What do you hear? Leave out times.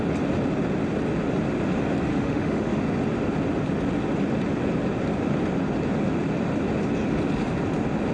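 Steady cabin noise of an Airbus A320 accelerating down the runway for takeoff, its engines at takeoff thrust.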